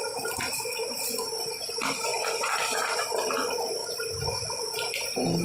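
Pot of rice in turmeric broth simmering, with faint scattered bubbling and small pops.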